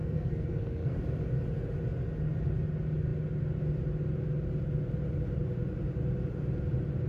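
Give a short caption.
Steady in-cabin noise of a car cruising at motorway speed: a continuous low rumble of tyres and engine with a faint steady hum.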